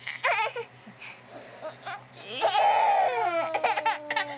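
A baby laughing in short bursts, then a longer drawn-out laugh that trails off lower in pitch.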